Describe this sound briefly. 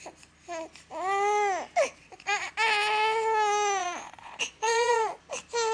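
One-month-old baby crying in a string of short wails that rise and fall in pitch.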